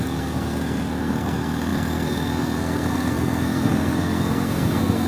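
Ural motorcycle's flat-twin engine running steadily while riding along a road, with a little rise in loudness toward the end.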